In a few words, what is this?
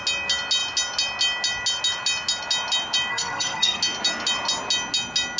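crossing bell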